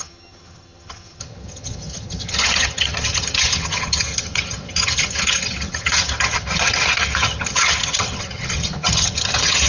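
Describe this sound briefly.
Kinder Surprise egg's aluminium foil wrapper being peeled off and crumpled.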